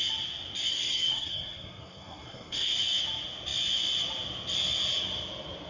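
Building fire alarm sounding a steady, piercing high tone in pulses, three to a group about a second apart, with a longer pause between groups: the temporal-three evacuation signal.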